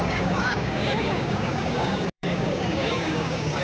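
Many people talking at once in an outdoor crowd, over a steady low hum. The sound cuts out completely for a split second just past halfway.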